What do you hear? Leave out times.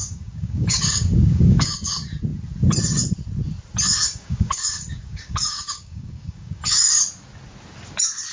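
Rainbow lorikeets.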